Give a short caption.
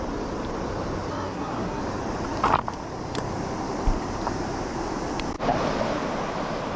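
Steady rush of a river flowing over stones.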